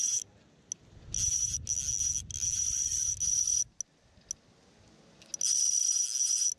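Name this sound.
fishing reel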